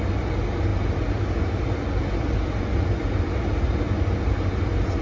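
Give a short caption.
Steady low rumble of a car heard from inside its cabin, with no sudden sounds.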